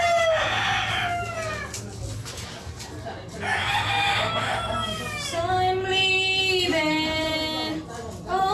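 Roosters crowing: two long crows in the first half, each rising and then falling off, followed by more long held calls.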